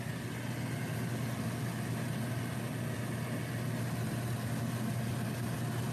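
A steady low hum with a faint, even hiss over it, heard while a pan of eggs and tomatoes fries on an electric stove.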